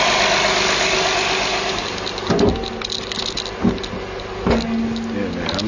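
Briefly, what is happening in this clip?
Honda 3.5-litre VTEC V6 idling steadily with the hood open, shortly after a cold start.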